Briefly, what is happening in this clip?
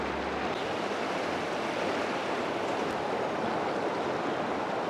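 Vääksy river water rushing steadily.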